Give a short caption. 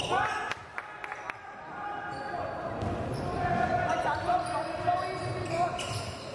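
A basketball bouncing again and again on a hardwood court, with players' voices, echoing in a large sports hall.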